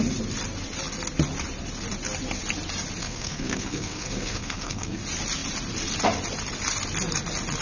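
A 5x5 speed cube being turned quickly by hand: a steady clatter of small plastic clicks as its layers snap round, with a few sharper clicks along the way.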